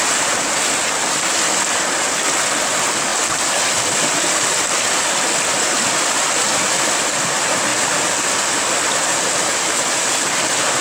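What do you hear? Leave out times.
River rapids rushing steadily, white water churning over a shallow run of standing waves.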